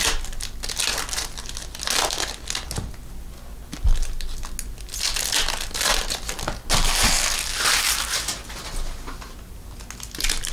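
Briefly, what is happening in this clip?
Trading-card pack wrappers crinkling and tearing open as packs are opened by hand, in repeated noisy bursts with short lulls.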